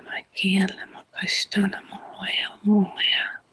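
A woman speaking softly, in a breathy, near-whispered voice, stopping shortly before the end.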